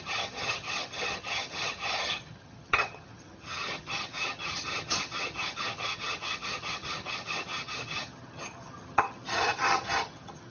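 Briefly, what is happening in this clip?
Hand file rasping across the steel transmission mount of a rigid motorcycle frame.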